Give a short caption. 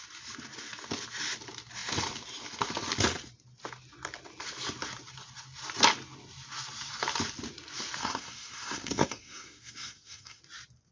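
Cardboard box of packed cornstarch being torn open and the chalky chunks crunching and crumbling as they are broken out.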